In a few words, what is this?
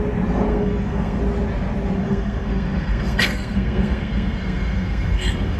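car horn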